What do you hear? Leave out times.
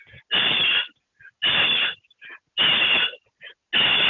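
Heavy, rhythmic exercise breathing.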